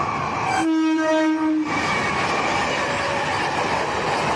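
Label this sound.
train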